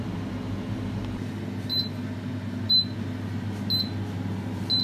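Hutt D9 dual-basket air fryer beeping its end-of-cooking alarm, short high beeps about once a second starting about two seconds in, a sign the cooking time is up. Its fan keeps up a steady hum underneath.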